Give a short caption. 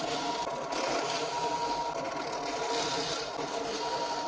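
Benchtop drill press motor running with a steady whine while its bit bores holes in plywood, in two long spells with a short stop in between that holds a few knocks. Before the first spell there are a few light clicks.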